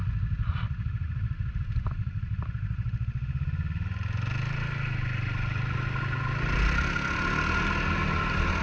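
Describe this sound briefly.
Snowmobile engine running steadily at low revs.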